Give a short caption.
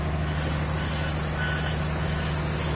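Sugarcane crushing mill running: a steady low hum of its electric motors and reduction gearboxes driving the roller mill.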